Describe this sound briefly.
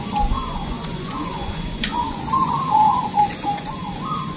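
Many caged zebra doves (perkutut) cooing together, their coo phrases overlapping and following one another with only short gaps.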